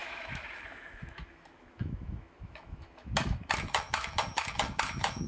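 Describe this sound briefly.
Battery-powered Thomas the Tank Engine toy train.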